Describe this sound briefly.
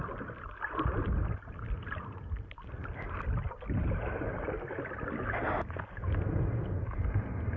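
Muffled water sloshing and gurgling picked up by a camera held underwater, with irregular low knocks and bumps.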